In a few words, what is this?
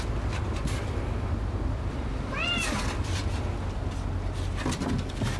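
cat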